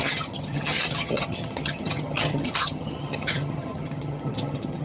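Mangoes being washed by hand in a steel bucket of water: water sloshing and splashing, with the fruit knocking against the bucket's metal side in irregular clatters.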